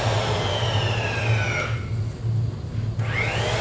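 Electric drill turning a straight (Collins) tube roller inside a boiler tube, re-rolling the beaded tube tight in the tube sheet. The motor whine slides down in pitch as it runs, stops about halfway through, then spins up again near the end, over a steady low hum.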